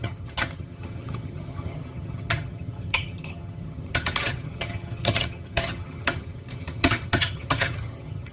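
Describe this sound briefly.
Eating at a table: scattered clicks and taps of a metal spoon on a plastic plate and of a plastic cup being handled, with chewing.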